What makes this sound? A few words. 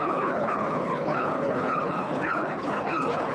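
dogs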